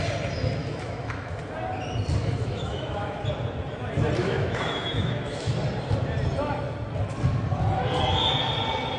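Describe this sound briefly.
A volleyball thudding on a hardwood sports-hall floor several times, with sneakers squeaking on the court and players' voices echoing in the large hall.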